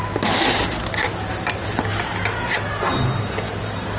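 Handling noise from the recording device as it is moved in toward the screen: a brief rustle about half a second in, then about five light clicks and taps at uneven intervals, over a faint steady hum.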